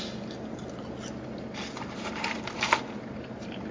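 A person chewing French fries, with a few short mouth clicks, the sharpest about three seconds in.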